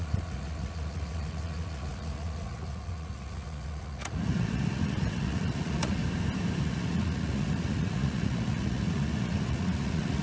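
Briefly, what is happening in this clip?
5.9-litre Cummins turbo-diesel straight-six idling, heard from inside the Dodge Ram 3500's cab.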